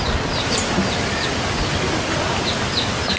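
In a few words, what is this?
bird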